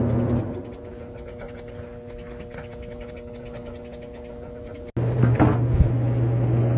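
Grooming scissors snipping rapidly and repeatedly as they trim dog hair, over a steady low hum. The hum fades about half a second in and comes back louder partway through.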